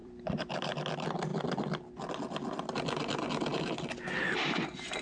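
A pencil scratching on a drop ceiling tile, marking screw holes through a speaker mounting bracket, in quick short strokes with a brief pause about one and a half seconds in.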